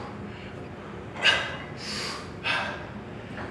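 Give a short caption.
A person breathing hard.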